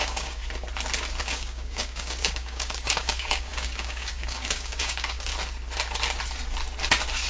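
Clear resealable plastic bag crinkling and crackling as hands open it and slide a decal sheet out, loudest near the end.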